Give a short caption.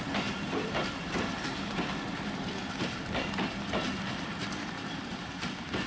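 Broad gauge passenger coaches of a diesel-hauled commuter train rolling past, their wheels clattering over the rail joints in a dense run of clicks over a steady hum.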